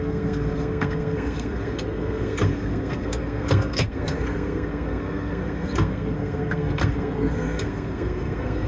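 Case 125 tractor engine idling steadily, heard from inside the cab, with a handful of sharp clicks from the power-shift lever and its buttons being toggled, two close together about three and a half seconds in.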